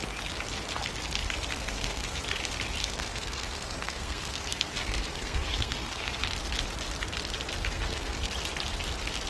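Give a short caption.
Heavy rain falling steadily, a dense patter of drops splashing on a wet surface with sharp individual drop hits, over a low rumble.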